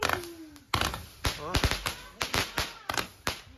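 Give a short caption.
A multi-shot consumer firework firing, with a rapid, irregular string of sharp cracks and pops as its stars shoot up.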